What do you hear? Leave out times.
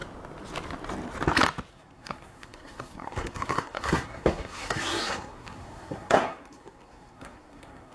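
A cardboard packaging box being handled and a hard-shell camera gimbal case slid out of it: rustling and scraping of cardboard with several sharp knocks.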